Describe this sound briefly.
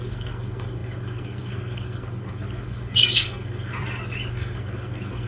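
Pet budgerigars chirping softly.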